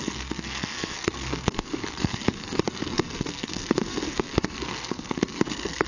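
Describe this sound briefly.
Fireworks display: a dense, rapid crackle of many small bangs from bursting aerial fireworks.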